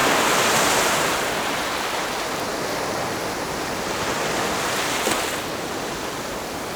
富基里, Shimen Dist., New Taipei City - The sound of the waves